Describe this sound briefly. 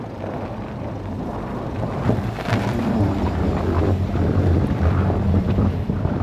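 Peugeot 3008 SUV driving on a snowy road.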